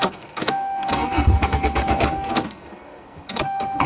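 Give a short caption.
A Toyota's starter cranking a cold engine in four separate tries, each a run of even, rapid chugs with a steady whine through it. The engine never catches: a failed cold start, which the owner puts down to the car having no exhaust and so no back pressure.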